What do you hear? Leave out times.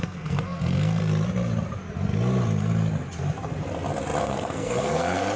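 Off-road competition 4x4's engine revved up and down again and again as the truck crawls over rocks, with scraping and clattering of the tyres and chassis on rock.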